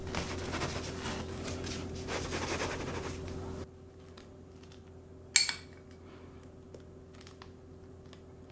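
Soft scraping and rustling of cake batter being worked in a paper baking mold, then, after a sudden drop in level, a single sharp clink with a short ring and a few faint light ticks as raisins are scattered over the batter.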